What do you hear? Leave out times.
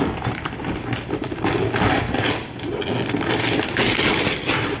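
Paper crackling, rustling and tearing as a printed paper gift box is ripped open by hand and tissue paper is pulled out.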